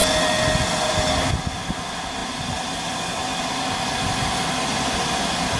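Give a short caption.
Steam hissing loudly from GWR 2884 class 2-8-0 No. 3802 standing at the platform, with wind buffeting the microphone.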